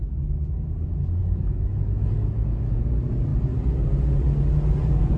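Maruti Suzuki Dzire's engine accelerating hard, heard from inside the cabin, its drone rising steadily in pitch and loudness.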